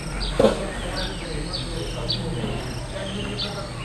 歷坵部落, 金峰鄉金崙林道 - In the streets of Aboriginal tribes
In the streets of Aboriginal tribes, Bird cry, traffic sound, Dog barking